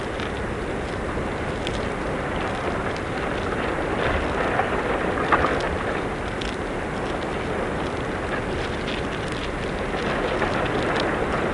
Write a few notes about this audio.
two hydrophones burried in dunes sand. windy day.